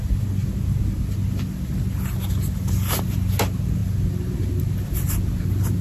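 Cotton fabric squares with pinked edges rustling softly as they are leafed off a stack one by one, with a couple of brief brushing sounds about three seconds in and another near the end.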